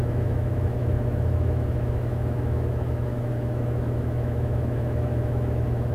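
Steady low hum of room tone with a faint hiss, unchanging throughout.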